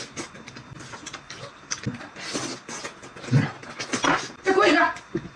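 Eating sounds: a person chewing and smacking on braised pork knuckle, with soft wet mouth noises and a sharp click about four seconds in. Short hummed voice sounds come near the end.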